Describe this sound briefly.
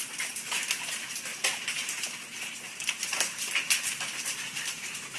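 Large hailstones, some the size of golf balls, clattering onto pavement and roofs in a continuous run of sharp cracks over a steady hiss.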